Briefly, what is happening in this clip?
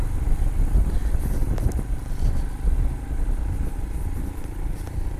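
Royal Enfield Himalayan's single-cylinder engine running as the motorcycle rides along, with a heavy, uneven rumble of wind on the microphone.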